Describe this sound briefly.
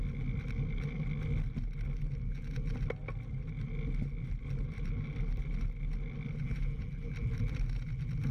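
Mountain bike riding fast over leaf-covered dirt singletrack, heard through a camera mounted on the bike: a loud steady rumble of wind and trail vibration with scattered rattles and knocks as the bike goes over bumps.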